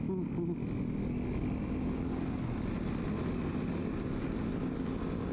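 Honda Vario scooter's single-cylinder engine running steadily while riding, heard under heavy rushing wind noise on the camera microphone.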